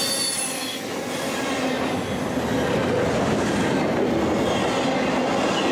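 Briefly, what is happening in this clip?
A CN double-stack intermodal train, headed by GE diesel-electric locomotives, approaches and passes at track speed.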